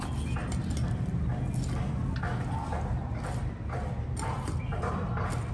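Knife blade ticking and scraping over the rib bones of a large green parrotfish as the fillet is cut away from the frame: a run of irregular sharp clicks over a steady low hum.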